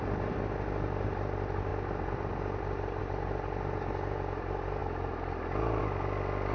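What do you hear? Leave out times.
Yamaha YZF-R6 600 cc inline-four engine heard from on board while riding slowly in town.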